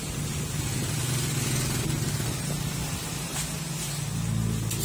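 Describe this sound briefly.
An engine running.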